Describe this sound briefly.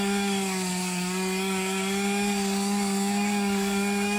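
Two-stroke chainsaw running at full throttle, cutting into a resin-rich fatwood stump.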